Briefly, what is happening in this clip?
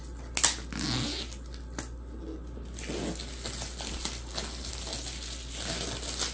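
Plastic shrink wrap being torn open and peeled off a laptop box, crinkling through most of the stretch, with louder bursts.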